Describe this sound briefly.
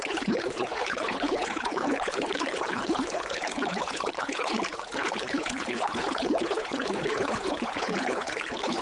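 Gentle lake waves lapping: a steady, unbroken run of small splashes and gurgles.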